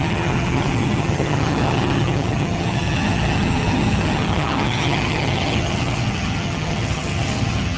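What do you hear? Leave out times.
Heavy diesel trucks driving past one after another.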